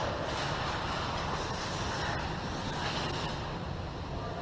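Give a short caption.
Ice hockey skate blades scraping and hissing across the ice over a steady low rumble.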